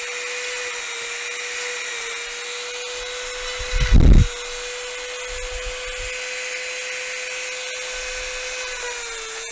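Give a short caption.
Dremel rotary tool running with a steady high whine as its bit bores holes through a thin clear plastic orchid pot, the pitch wavering slightly as it bites.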